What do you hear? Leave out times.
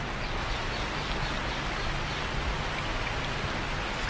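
Steady monsoon rain falling, an even hiss of drops.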